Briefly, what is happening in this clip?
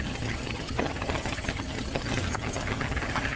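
Wind rushing over the action camera's microphone and knobby mountain-bike tyres rolling fast over a dirt and gravel trail, a steady noise with a heavy low rumble and a few small knocks from the bike.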